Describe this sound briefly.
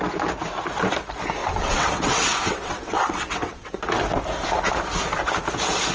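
Cardboard model-kit boxes being handled and slid into a packed shelf: scattered taps and clicks, with two stretches of scraping rustle as the boxes rub past each other.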